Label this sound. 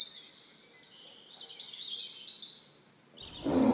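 tiger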